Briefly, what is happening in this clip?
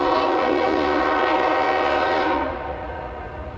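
CN freight locomotive's horn sounding the grade-crossing signal.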